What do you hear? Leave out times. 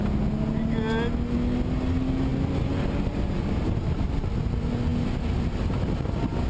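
Audi B5 S4's twin-turbo V6 heard from inside the cabin under hard driving, its pitch climbing again and again as it accelerates and falling away at each lift or gear change.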